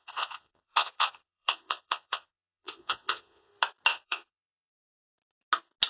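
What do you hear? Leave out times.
Hollow plastic toy vegetables and fruit clicking and knocking as they are handled. Denser rasping stretches come from the Velcro-joined halves being pulled apart and pressed back together.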